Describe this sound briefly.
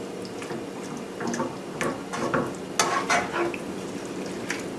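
Tomato and spinach sauce in a skillet over low heat, with scattered faint pops and clicks as it simmers and a spatula stirs it, over a faint steady hum.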